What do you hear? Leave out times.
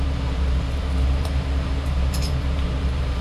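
Murukku dough frying in hot oil in a kadai: a steady sizzle over a low, steady hum.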